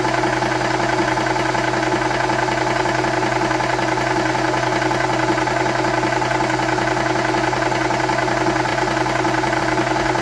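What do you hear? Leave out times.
Wolf 300 bar high-pressure air-gun compressor and its cooling fan running steadily, an even mechanical hum that does not change, as it builds pressure to fill an air rifle.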